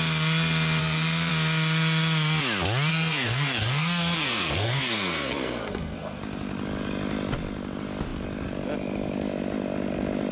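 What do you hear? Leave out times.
Large Stihl chainsaw at full throttle cutting through a thick mountain ash trunk.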